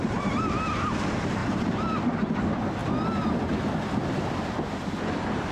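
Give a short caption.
A towed boat hull sliding over snow behind a tractor, with the tractor's engine a steady low hum.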